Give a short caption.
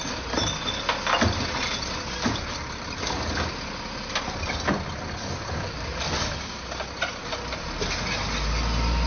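Diesel refuse truck working.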